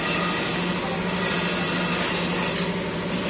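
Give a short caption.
A machine motor hums steadily, with people talking in the background and a couple of sharp knocks of a blade on the chopping block.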